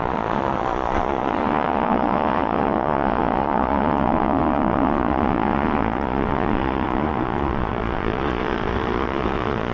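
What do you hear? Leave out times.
Traffic passing on a city street.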